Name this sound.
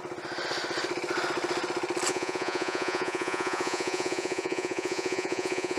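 motorcycle engine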